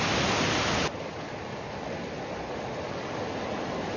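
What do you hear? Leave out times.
Flash-flood debris flow of mud, water and burnt logs rushing and churning down a creek channel, a steady loud rushing noise.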